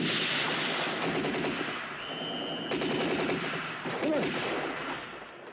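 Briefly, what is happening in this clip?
Bursts of machine-gun fire.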